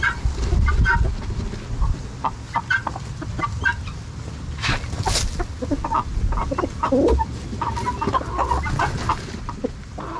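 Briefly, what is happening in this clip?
A flock of backyard chickens clucking as they peck at scattered feed, with many short sharp taps and clicks among the calls.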